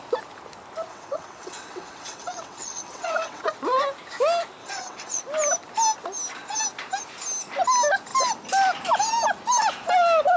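Several young puppies whining and yelping in short, high calls, coming more and more often toward the end.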